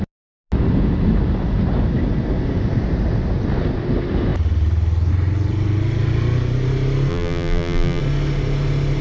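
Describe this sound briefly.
Suzuki motorcycle engine running under way, heard from the rider's seat with heavy wind noise on the microphone.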